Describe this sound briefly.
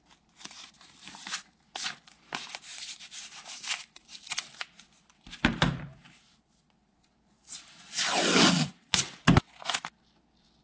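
Blue painter's tape being pulled off the roll in several screeching strips, each long pull falling in pitch, and torn off. In between, softer crinkling and rubbing as the strips are pressed and smoothed by hand.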